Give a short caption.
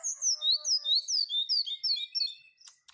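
Brown-chested jungle flycatcher singing a fast, varied string of high chirps and down-slurred whistled notes, in several phrases with brief pauses between them.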